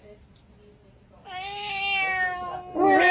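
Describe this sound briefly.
Domestic cat meowing.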